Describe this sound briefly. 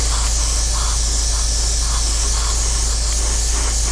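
Airbrush spraying clear coat onto a plastic model: a steady, even hiss of air and paint.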